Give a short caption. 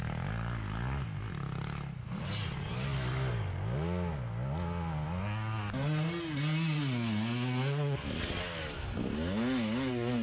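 Enduro dirt bike engine revving up and down while riding off-road.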